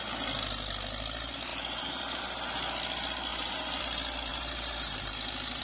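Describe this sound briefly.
Belarus tractor's diesel engine running under load while it pulls a tine cultivator through dry ground.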